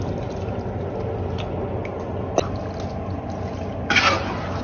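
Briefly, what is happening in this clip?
Cooked penne being stirred into a pan of ground-beef sauce with a wooden spoon.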